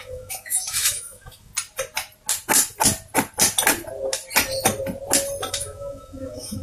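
Honda GL Max Neotech cylinder block being worked down over its studs and the piston: a string of sharp metallic clicks and taps, densest and loudest around the middle.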